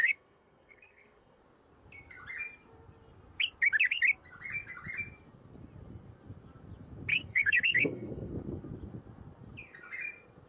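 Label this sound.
bulbul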